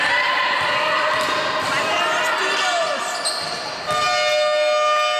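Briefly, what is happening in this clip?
Basketball game in a large gym: the ball bouncing on the wooden court, shoes squeaking, and players and coaches calling out, all with hall echo.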